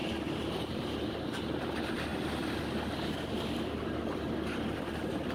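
Sea water rushing and foaming along the side of a moving ship, with wind buffeting the microphone and a steady low hum from the ship's machinery underneath.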